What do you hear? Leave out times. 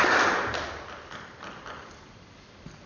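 Table tennis in a hall.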